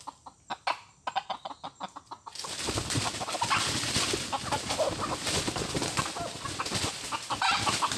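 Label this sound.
rooster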